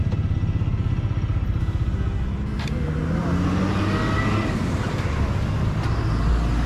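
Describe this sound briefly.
TVS Apache RTR motorcycle's single-cylinder engine running at low revs.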